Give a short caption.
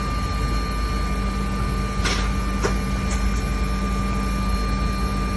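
Steady engine drone of airport apron machinery, with a constant high whine over a low rumble.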